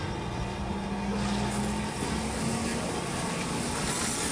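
Fire hose stream from a 7/8-inch smooth-bore nozzle flowing into a post-flashover room fire: a hiss of spraying water that starts about one and a half seconds in and grows louder, over a steady low engine hum.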